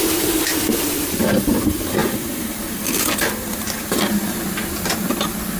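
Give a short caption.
Dishwashing at a kitchen sink.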